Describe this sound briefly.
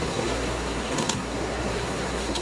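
Steady factory room noise, an even hiss over a low hum.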